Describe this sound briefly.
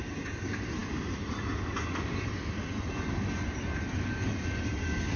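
Double-stack container well cars of a BNSF intermodal freight train rolling past: a steady low rumble of steel wheels on the rails, growing a little louder.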